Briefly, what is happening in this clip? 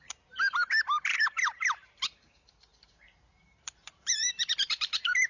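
White-rumped shama (murai batu) singing.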